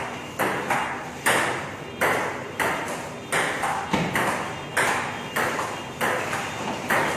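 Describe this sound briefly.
Table tennis rally.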